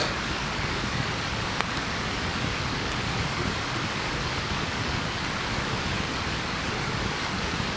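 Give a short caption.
Steady, even rushing hiss of the surroundings.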